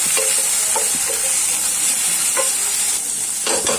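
Spatula stirring and scraping chopped vegetables and paneer around a stainless steel frying pan, over a steady sizzle of frying. The strokes come every half second or so, with two sharper scrapes just before three and a half seconds in.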